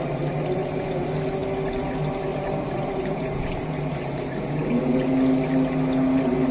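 Tap water running steadily into a kitchen sink; a low steady hum comes in about four and a half seconds in.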